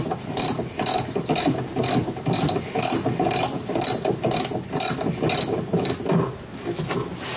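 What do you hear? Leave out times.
Ratchet wrench clicking as its pawl slips on the back-strokes while a small nut or bolt holding a golf cart's forward/reverse switch is run down: a few scattered clicks and handling knocks.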